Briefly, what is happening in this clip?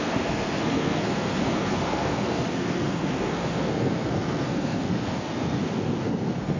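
Ocean surf breaking and washing in a steady rush, with wind buffeting the microphone.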